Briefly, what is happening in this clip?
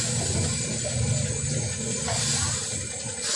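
Whole tulingan (small tuna) being dropped by hand into water in a stainless steel wok: several small splashes over a steady hiss.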